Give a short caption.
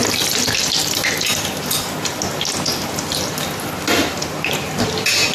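A puri frying in hot oil in a pan.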